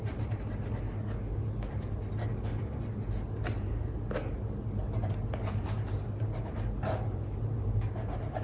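White colored pencil scratching over ink-washed paper in many short, irregular strokes as highlights are drawn in, over a steady low hum.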